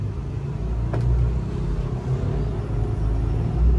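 Steady low rumble of road traffic, with a single sharp knock about a second in.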